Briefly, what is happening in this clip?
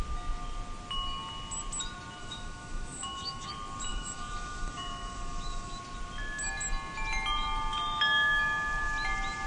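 Wind chimes ringing, several different tones struck at irregular moments and left to ring on, over a low rumble of wind.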